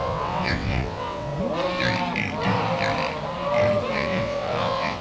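Farm animals calling: many short, overlapping calls, each rising and falling in pitch, repeating throughout.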